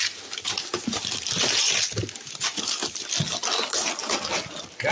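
Cardboard shipping box being handled and shifted, with scattered rustles, scrapes and light knocks of cardboard.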